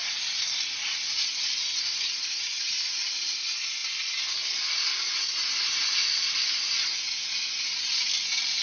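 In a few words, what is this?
steam cleaner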